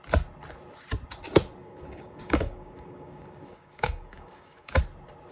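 Tarot cards being handled and laid down on a stack on a wooden tabletop: a sharp tap or flick of card about once a second, at uneven intervals.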